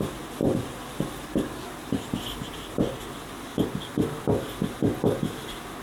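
Marker pen writing on a whiteboard: faint, irregular taps and short scratchy strokes, two or three a second, as letters are written.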